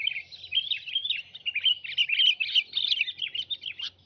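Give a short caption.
Sooty-headed bulbuls (kutilang) chattering, a dense, unbroken stream of short, quick chirps with no pauses. This is a lure call, played to draw in wild bulbuls.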